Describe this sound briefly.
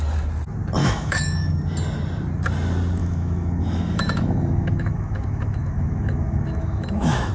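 Metal clicks and clinks of a chainsaw chain, guide bar and scrench being handled while the new chain is fitted and the bar nuts are worked.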